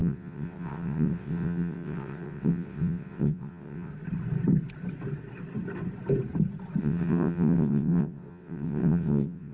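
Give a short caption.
River water rushing and slapping against the side of a boat, heard close up: a constant choppy noise with many irregular splashes.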